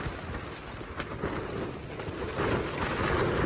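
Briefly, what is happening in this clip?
Strong wind gusting against a backpacking tent and its tarp, with rain on the fabric.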